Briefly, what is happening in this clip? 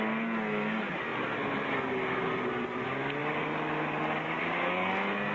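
Vehicle engines running and revving, their pitch rising and falling.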